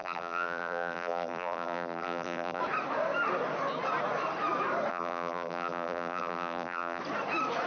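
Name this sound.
dogs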